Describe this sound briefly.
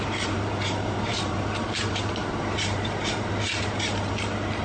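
Kitchen knife scraping and nicking the dry papery skin off a whole onion held in the hand.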